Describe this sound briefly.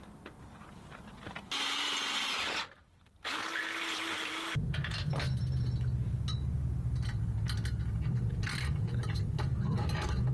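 A power tool runs in two short bursts.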